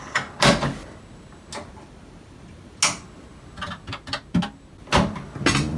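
Mechanical clicks from a Commodore PET and its datasette: two sharp single clicks, a quick run of light key taps about three and a half seconds in as LOAD is typed, then two heavier clacks near the end as the datasette's play key is pressed down.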